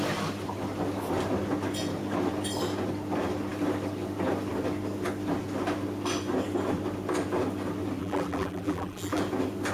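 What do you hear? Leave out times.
Samsung Eco Bubble front-loading washing machine mid-cycle.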